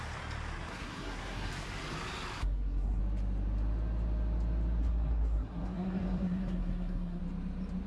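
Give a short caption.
4x4 truck engine running as the truck crawls over a muddy track, with a broad hiss of tyre and track noise and scattered clicks.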